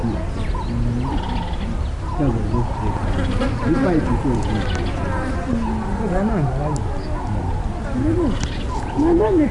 Sebungwe River Mouth, Binga, Zimbabwe - Near the fishpond of the Tuligwasey Women
Ambience at our arrival near the new fishpond build by the Tuligwazye Women's Group. Zubo Trust has been supporting the women in this new project.
24 May 2016